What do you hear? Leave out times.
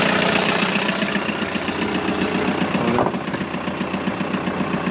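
Car engine idling steadily, its level rising and falling, with a few sharp knocks scattered through.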